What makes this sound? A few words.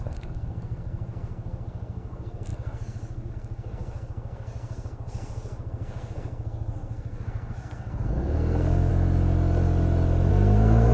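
scooter engine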